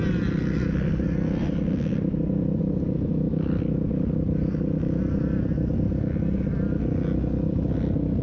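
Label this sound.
motorcycle engine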